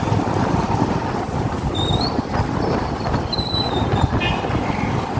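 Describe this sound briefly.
Motorcycle riding along a road: steady engine and road noise with air rushing past.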